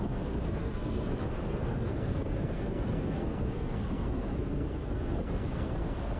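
Steady wind noise rushing over the microphone of a motorcycle riding at speed.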